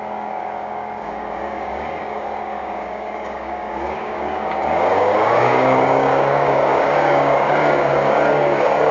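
UAZ-469 off-roader's engine running under load as it climbs a steep muddy slope. Its pitch rises about four seconds in, and it revs loud and steady as the vehicle passes close by.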